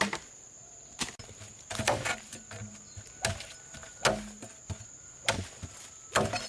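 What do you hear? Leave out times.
Wood being chopped.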